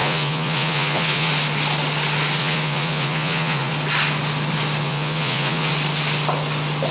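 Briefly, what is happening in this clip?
A steady low hum with background hiss, broken by a few brief, soft handling noises.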